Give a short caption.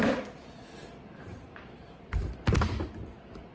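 A few sharp knocks and thunks as a slab of hardened sugar fondant is broken into pieces and put into a bucket.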